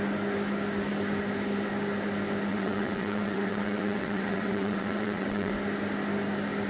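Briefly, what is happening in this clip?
A steady low hum with a faint hiss.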